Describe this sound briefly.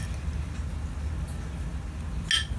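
A kitchen utensil clinking against a dish while salsa is served onto tostadas.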